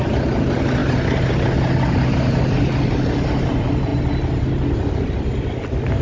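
Cummins N14 diesel engine of a Freightliner Classic truck running steadily, an even low drone with no change in pitch.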